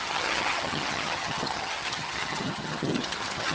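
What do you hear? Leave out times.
Rough surf churning and washing over rocks, a steady rushing hiss of seawater.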